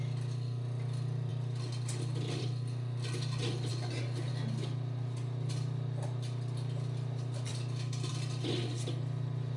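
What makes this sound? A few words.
food processor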